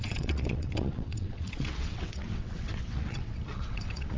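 Heavy wind buffeting the microphone on a small fishing boat at sea, with water around the hull and scattered light clicks.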